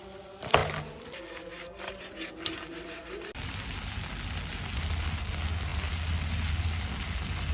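Food sizzling in a hot pan, with a sharp clack just before a second in. From about three and a half seconds in the sizzle becomes louder and steadier, then it cuts off abruptly just before the end.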